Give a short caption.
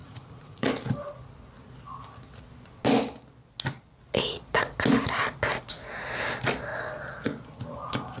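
Yellow slime being pressed and poked with fingers inside a small plastic cup, giving scattered sticky pops and clicks.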